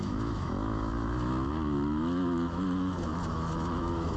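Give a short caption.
Motocross bike engine, loud, revving up and down over and over as it is ridden hard.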